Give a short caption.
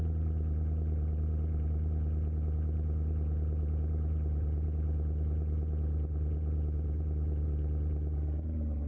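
BMW E90 M3's 4.0-litre V8 cold-starting through a Meisterschaft GT aftermarket exhaust.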